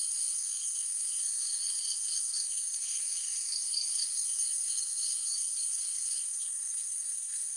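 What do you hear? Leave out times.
Outdoor ambience: a steady high-pitched drone of insects, with series of short bird chirps repeating over it.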